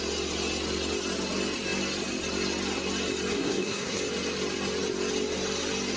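Small engine-driven power tool running steadily, its engine note holding an even pitch.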